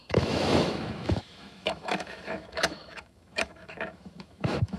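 Loose plastic Lego pieces rattling as a hand rummages through them for about a second, followed by scattered sharp clicks and taps of bricks being picked up and set down on a table.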